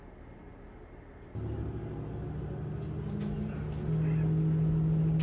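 Diesel railcar engine (KiHa 48) throttling up from idle about one and a half seconds in, becoming a steady low drone that steps up in loudness and pitch a couple of seconds later as the train pulls away. A single sharp click comes near the end.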